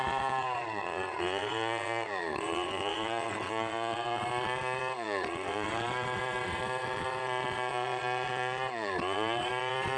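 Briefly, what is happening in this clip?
Two-stroke chainsaw ripping a sengon log lengthwise, the engine note rising and falling over and over as the throttle is worked and the chain bites into the wood.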